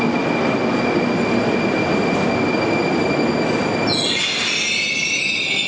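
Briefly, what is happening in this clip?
A Moscow metro train pulling into the station: a loud, continuous rumble of wheels and motors, with a steady high whine joining as it slows.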